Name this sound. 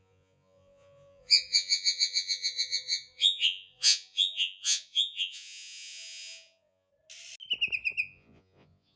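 leafbird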